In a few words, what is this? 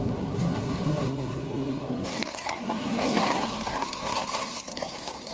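ice cubes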